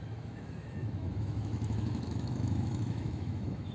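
Street traffic noise: the low rumble of a passing motor vehicle's engine, building up over the first few seconds and easing slightly near the end.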